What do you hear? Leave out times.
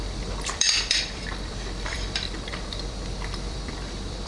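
Chewing a bite of breaded boneless chicken wing, with scattered small clicks of a metal fork. A low steady hum and hiss underneath grows gradually louder.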